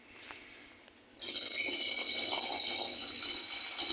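Hot water poured in a steady stream from a small glass into a pressure cooker of chicken-potato curry, splashing into the gravy. It starts about one and a half seconds in and lasts about three seconds.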